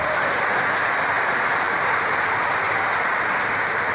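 A large audience applauding, a dense, even patter of many hands clapping that holds steady.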